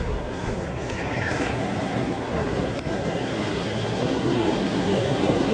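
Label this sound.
surf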